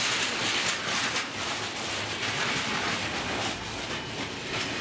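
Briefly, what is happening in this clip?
Freight train of hopper wagons and tank wagons rolling past close by at rail level: a steady, loud rumble and clatter of steel wheels running over the rails.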